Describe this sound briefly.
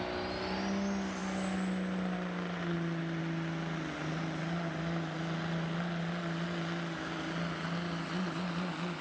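Mack semi truck's diesel engine under full load pulling a sled.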